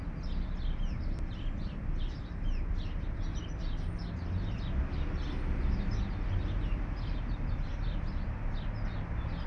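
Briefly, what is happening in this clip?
Outdoor ambience: a steady low rumble like distant traffic or wind, with many short high chirps or ticks over it.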